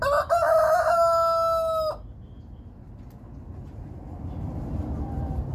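Rooster crowing once, about two seconds long: a few short broken notes, then one long held note that cuts off sharply.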